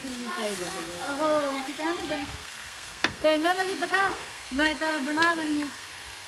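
Food frying in a pot on a stove, a steady sizzle as it is stirred with a ladle, with voices talking over it.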